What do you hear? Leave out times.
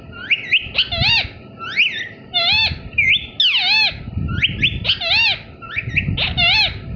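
Pet Alexandrine parakeet calling and chattering: a long series of short, bending, whistle-like calls and rapid runs of harsh notes, with short pauses between bursts.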